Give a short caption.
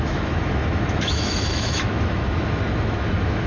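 Steady rumble and hiss inside the cockpit of a Boeing 747-400 freighter taxiing on the ground after landing.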